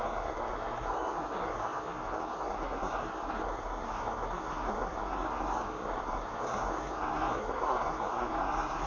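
Interior running noise of a Docklands Light Railway B07 Stock car in motion: a steady rumble and rush of wheels on rail, growing slightly louder toward the end.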